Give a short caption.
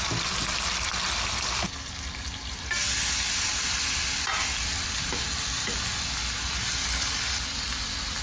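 Marinated mutton and onions going into hot mustard oil in a stainless steel kadai, sizzling loudly.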